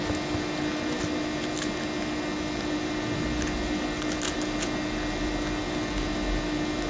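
Steady electrical hum, with a few faint scattered ticks.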